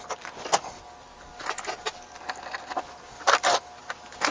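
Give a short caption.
Scattered light clicks, taps and rattles as hands handle and reposition a Fluke 8000A multimeter's bare chassis, with its circuit board and plastic front panel, while getting it ready to slide into its case.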